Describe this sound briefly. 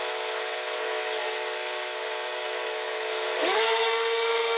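An engine running steadily.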